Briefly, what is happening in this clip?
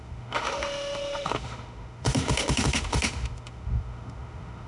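Bob Long VIS paintball marker with a VCOM spool engine firing uncapped semi-automatic: one shot.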